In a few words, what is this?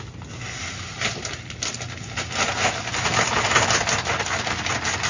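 plastic bag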